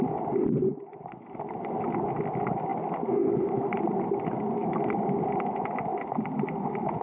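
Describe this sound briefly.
Underwater sound picked up by the camera.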